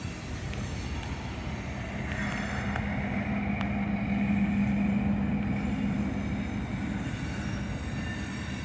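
EMD GP38 diesel-electric locomotive's two-stroke diesel engine running with a steady low drone while hauling loaded hopper cars. It grows louder toward the middle as the locomotive approaches.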